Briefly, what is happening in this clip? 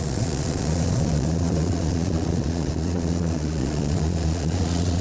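Motorboat engine running steadily at speed, a constant low drone, with wind buffeting the microphone and the rush of the wake.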